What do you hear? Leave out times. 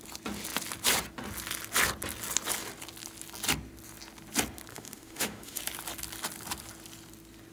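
Purple foam-bead slime being squeezed and stretched by hand: crackling and crinkling with irregular sharp pops as the slime and its air pockets are pulled apart. A faint steady hum sits underneath.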